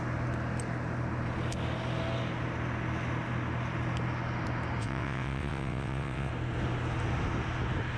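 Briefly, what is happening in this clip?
A steady, unchanging engine drone.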